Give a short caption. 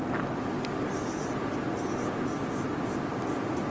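Marker pen writing on a whiteboard.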